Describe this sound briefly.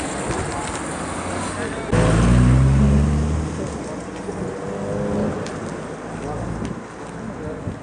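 A van engine running as it pulls away down a street.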